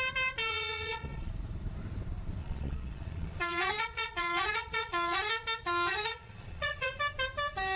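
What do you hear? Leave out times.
Basuri multi-tone 'telolet' horn on a tour bus playing a fast tune of short, quick notes.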